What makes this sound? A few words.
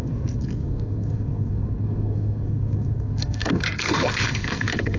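fish splash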